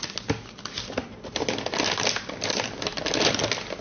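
Plastic packaging crinkling and rustling as it is handled. Sparse crackles at first, then denser and louder from about one and a half seconds in.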